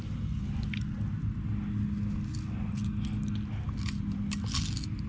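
Fishing pliers working a hooked lure out of a bass's mouth: scattered small clicks and crunches of metal against hook and jaw, more of them after about three seconds, over a steady low hum.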